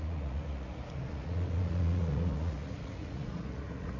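Ferrari mid-engined V8 supercar driving slowly past at low revs, its exhaust giving a low drone that swells and rises in pitch about one and a half seconds in, then eases off.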